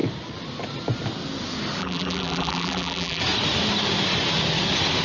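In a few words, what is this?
traffic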